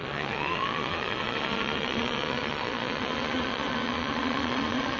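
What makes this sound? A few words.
power feed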